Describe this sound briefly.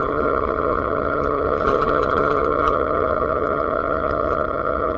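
Motorcycle engine running at a steady speed, heard from the bike itself.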